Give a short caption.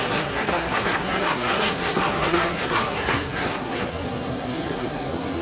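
Boston Dynamics SpotMini quadruped robots' electric joint motors whining steadily, with scattered taps and clicks as their feet step on the hard floor and the arm works the door.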